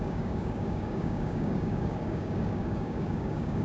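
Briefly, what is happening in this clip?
Diesel engine of the 1948 single-screw motor tug Kent running steadily underway, a constant low drone heard from on board.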